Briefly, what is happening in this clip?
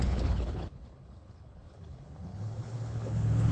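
Lifted Jeep Grand Cherokee's engine running as it drives over dirt.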